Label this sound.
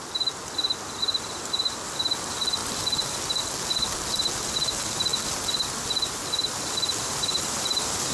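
cricket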